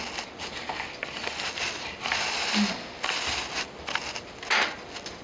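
Small kitchen knife peeling and slicing kiwis on a wooden cutting board: faint scraping and light clicks, with one sharper click a little before the end.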